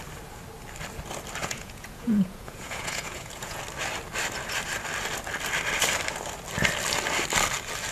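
Hands rustling and crinkling packaging while opening a velvet drawstring pouch and pulling out a purple-wrapped item, with small clicks and handling noise; the rustling grows busier and louder from about three seconds in.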